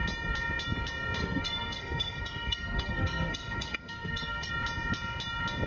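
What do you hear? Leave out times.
Amtrak passenger train approaching on the line.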